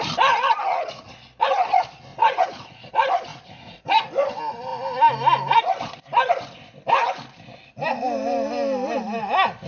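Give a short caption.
Two dogs snarling, growling and barking at each other in a squabble over a food bowl: a string of short, high-pitched snarls and yelps.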